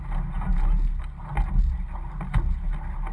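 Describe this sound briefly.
Crew paddling an outrigger canoe: single-blade paddles splashing into the water in irregular strokes over water rushing past the hull, with wind rumbling on the microphone.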